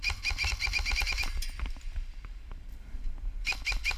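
G&G TR16 airsoft electric rifle firing in full-auto bursts: a rapid string of about ten shots at roughly seven a second, then after a pause a short burst of four shots near the end. A steady low rumble runs underneath.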